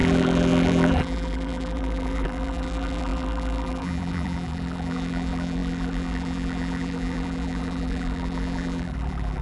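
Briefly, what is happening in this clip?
Honda CRF250R single-cylinder four-stroke dirt bike engine running as the bike is ridden.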